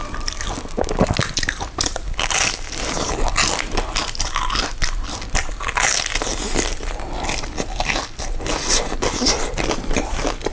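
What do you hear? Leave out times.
Biting and chewing of a crusty, crumb-topped bread bun, with dense crunching throughout.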